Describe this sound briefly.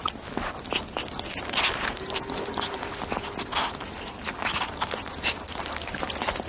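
A weasel eating: dense, irregular crunching and chewing as it bites into its food.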